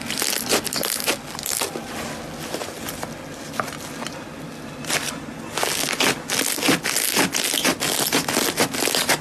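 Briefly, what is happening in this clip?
Hands stretching, squeezing and kneading slime.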